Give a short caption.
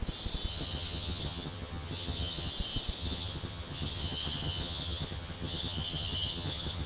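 Cicadas calling in a pulsing chorus.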